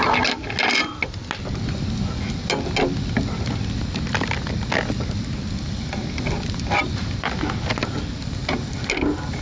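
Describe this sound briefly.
Aluminium mess tin being handled: a wire rack is set inside and the lid is put on, giving scattered metallic clinks and knocks, more than a dozen, some in quick clusters. A steady low background noise runs underneath.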